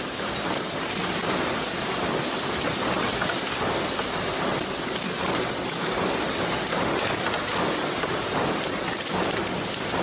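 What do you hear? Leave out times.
Automatic ring binder clip assembly machine running: a continuous dense metallic rattle and clatter from the vibratory bowl feeder shaking wire ring clips and from the feed track and tooling.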